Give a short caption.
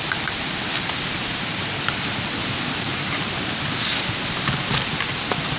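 Steady hiss with a few brief rustles and small clicks of handling.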